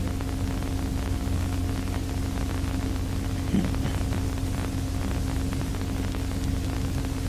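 Steady electrical hum with hiss from an old home-movie soundtrack, with a faint brief blip about three and a half seconds in.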